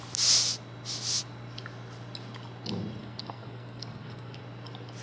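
Handling noise from a hand moving a phone and its braided charging cable on a tabletop: two short scraping rustles, then a soft knock about two and a half seconds in and a few faint ticks, over a steady low hum.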